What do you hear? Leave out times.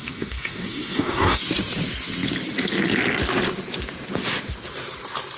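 Battery-powered toy train running along wooden track: faint rattling and clicking of its wheels and cars over the track.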